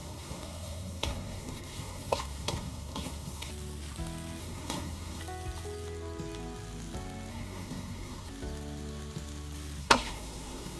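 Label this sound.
wok frying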